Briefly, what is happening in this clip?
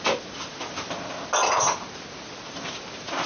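Short clinks and knocks of hard plastic cupping equipment, the suction cups and hand pump, being handled and set down. There is one click early on.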